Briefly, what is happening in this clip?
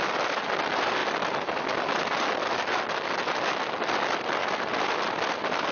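Steady rush of wind on a microphone held out of the window of a moving regional train, mixed with the train's running noise.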